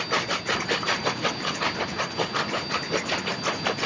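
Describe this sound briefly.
D&RGW K-36 #487, a three-foot-gauge 2-8-2 Mikado steam locomotive, working hard.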